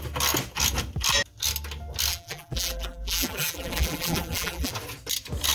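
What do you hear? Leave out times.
Hand ratchet clicking in quick runs with brief pauses as a socket drives the transmission pan bolts of a Turbo 350 down against the new pan gasket.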